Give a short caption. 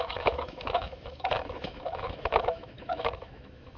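A person crawling over sandy ground and dry leaves: irregular scraping and crunching of body, clothing and gear dragging through the dirt.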